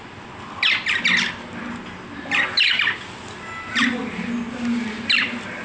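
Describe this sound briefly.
Pet budgerigars giving short, sharp calls.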